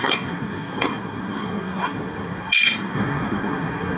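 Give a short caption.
Metal clinks as freshly cast lead fishing weights are knocked out of an aluminium mould.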